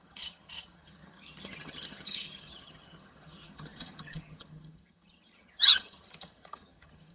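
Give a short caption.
Birds at a feeding table: scattered chirps, light taps and wing flutters.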